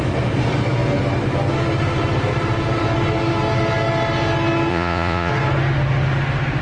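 Diesel-hauled train passing close by, running loudly and steadily, with a low engine drone and a steady whine.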